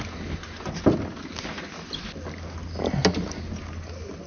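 Low steady hum of the boat's electric trolling motor, stopping shortly before the end, with a couple of brief knocks as a small trahira is landed.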